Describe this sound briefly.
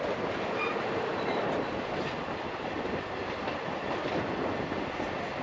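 Steam-hauled passenger train running, its wheels clattering over the rail joints.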